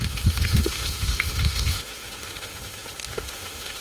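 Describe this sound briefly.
Whole marinated quail deep-frying in hot wood-pressed groundnut oil in an iron kadai, the oil sizzling and bubbling.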